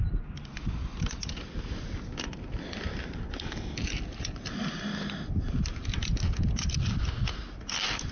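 Via ferrata lanyard carabiners clicking and clinking against the steel safety cable as they are unclipped and clipped back on, in many sharp clicks, with rubbing of the lanyards and gear.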